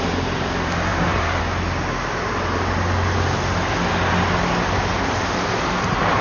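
Steady road traffic noise, with a low engine hum under it.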